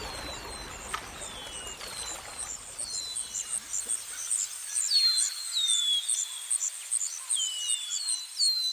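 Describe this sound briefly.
Outdoor nature ambience.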